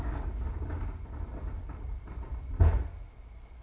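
A single dull thump about three quarters of the way through, over a low rumble that fades away.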